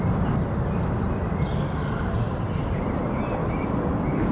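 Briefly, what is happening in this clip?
Small birds chirping in short bursts over a steady low rumble of outdoor ambience.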